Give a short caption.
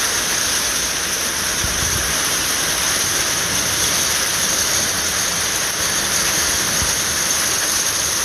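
Heavy rain mixed with hail pelting down steadily, a dense even hiss of falling water and ice.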